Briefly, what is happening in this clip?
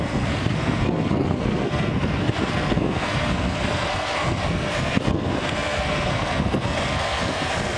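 Claas Lexion 580R combine harvester running, a steady mechanical whine held over continuous machine noise.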